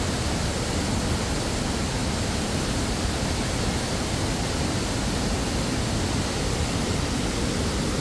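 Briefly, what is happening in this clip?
Waterfall's rushing water.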